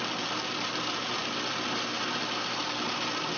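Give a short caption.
Atlas metal lathe running steadily under power: a continuous mechanical whir from its drive and gearing, with several steady tones held throughout.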